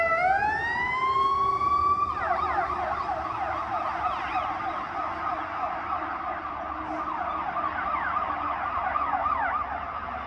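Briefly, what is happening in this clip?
Siren of a responding Chicago Fire Department rig.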